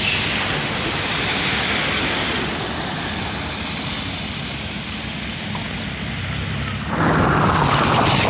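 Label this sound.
rain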